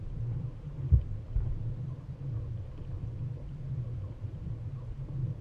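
Wind buffeting the action camera's microphone: an uneven low rumble, with one sharp thump about a second in.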